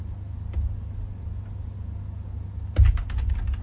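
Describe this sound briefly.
Scattered clicks and taps of a computer keyboard and mouse.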